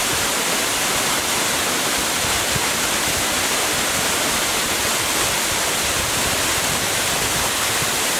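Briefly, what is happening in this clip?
A waterfall pouring down a rock face into a plunge pool: a steady, unbroken rush of falling water.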